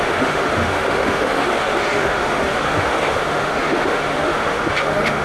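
Steady wash of wind and distant surf on an open beach, with a few faint short high calls, two in quick succession about five seconds in.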